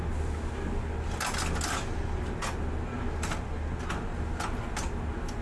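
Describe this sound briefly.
Steady low hum of a ship-to-shore container crane's machinery heard from the operator's cab.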